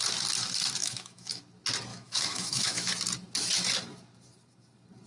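Baseball card pack wrapper crinkling and tearing as it is opened, in several irregular crackling bursts that stop about four seconds in.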